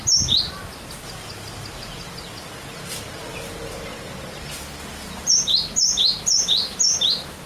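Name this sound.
tit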